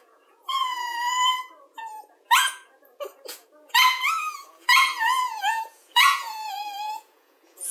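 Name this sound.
dog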